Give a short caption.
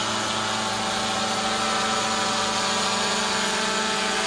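Small engine of a motorized sprayer running steadily at constant speed.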